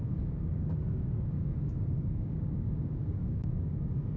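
Steady cabin noise of an Airbus A350-900 in its climb, heard from a window seat over the wing: an even, low rumble of airflow and its Rolls-Royce Trent XWB engines. One small click about three and a half seconds in.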